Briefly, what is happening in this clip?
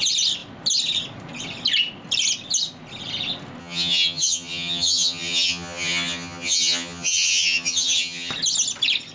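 A group of caged budgerigars chattering: many short, high-pitched chirps and squawks overlapping, almost without a break.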